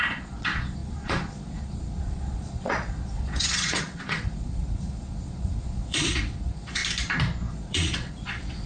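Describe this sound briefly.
Ratchet wrench clicking, with tool-on-metal clinks, as bolts on a 2JZ engine are tightened to torque spec. The clicks are sharp and separate, come at irregular intervals, and a few fall in quick pairs.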